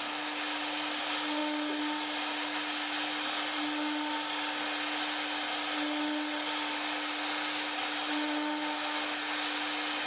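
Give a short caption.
Panel furniture CNC router spindle running and cutting a board.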